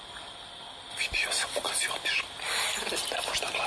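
People whispering to each other in hushed, breathy voices, starting about a second in.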